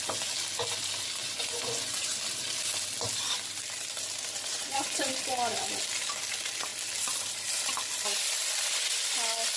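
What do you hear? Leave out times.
Food sizzling in hot oil in a wok, stir-fried with a metal spatula that scrapes and clicks against the pan.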